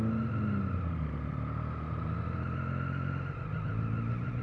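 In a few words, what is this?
motorcycle engine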